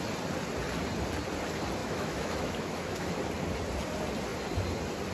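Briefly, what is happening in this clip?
Steady wash of splashing and churning pool water from swimmers doing front crawl.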